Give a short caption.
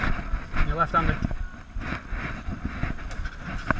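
Running footsteps with gear rattling and clothing rubbing against the chest-mounted camera, as an airsoft player moves across grass and through brush.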